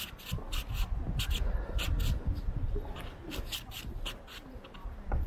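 Footsteps scuffing and crunching on a forest trail, several short gritty steps a second in an uneven rhythm, over a low rumble.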